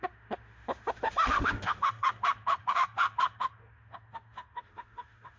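A chicken clucking in a rapid, even series of about five clucks a second, loudest in the middle and fading off toward the end, with a short loud rush of noise about a second in.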